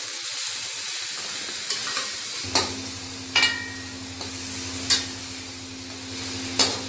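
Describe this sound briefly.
Ash-gourd halwa sizzling in a steel karahi while a steel spatula stirs and scrapes it, with sharp clinks of the spatula against the pan about a dozen times. The sugar has just gone in and is cooking down.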